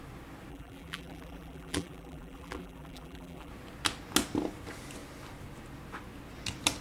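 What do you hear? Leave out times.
Plastic Lego pieces clicking and snapping together under the fingers as they are pressed onto a model. The clicks are sharp and irregular.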